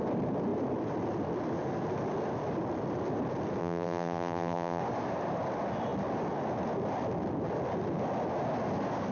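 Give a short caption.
Wind buffeting a handheld phone's microphone.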